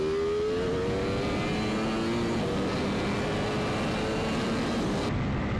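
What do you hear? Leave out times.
Ducati V4 superbike engine at high road speed, revs repeatedly falling and climbing as the rider rolls off, shifts and accelerates hard again.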